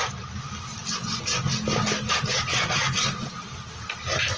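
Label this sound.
kitchen knife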